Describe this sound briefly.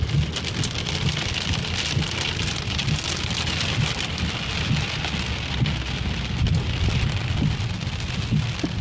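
Heavy rain falling on a car's roof and windscreen, heard from inside the cabin.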